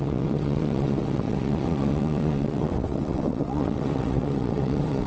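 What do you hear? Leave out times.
GPX motorcycle engine running steadily at road speed, with wind rushing over the microphone.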